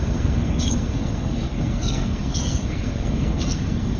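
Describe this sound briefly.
Sparrows chirping in the bushes: about eight short, scattered high chirps over a steady low background rumble.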